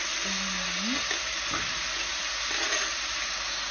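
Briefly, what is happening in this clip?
Onions, ginger-garlic paste and chopped tomatoes frying in oil in a pressure cooker pan: a steady sizzling hiss. It is stirred with a wooden spoon, with a few short knocks against the pan.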